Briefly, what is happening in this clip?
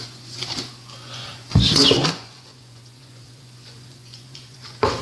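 Paperback manga volume being handled, its paper pages rustling as they are flipped.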